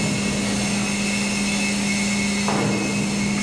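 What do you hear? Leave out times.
Steady machine hum with a strong constant low tone, and a few faint knocks scattered through it.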